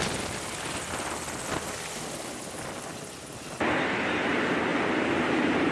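Navy Seahawk helicopter rotor and turbine noise, growing fainter as it climbs away. About three and a half seconds in, it cuts abruptly to a louder, steady machinery noise in a hangar bay with forklifts running.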